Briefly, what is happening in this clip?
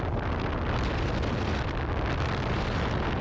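Wind rushing and buffeting over a helmet-mounted camera's microphone on a motorcycle at road speed, with the motorcycle running underneath; steady and loud throughout.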